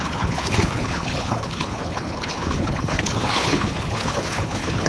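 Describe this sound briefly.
Wind buffeting the microphone over a steady rush of water, with irregular splashes and slaps of small waves against the hull of a Hobie sailing kayak under sail.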